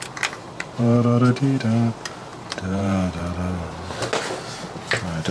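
Several sharp clicks and handling knocks from a REC-CN58 'Robo Crimp' battery hydraulic crimping tool being handled while it has lost power, with a man's low mumbling in between.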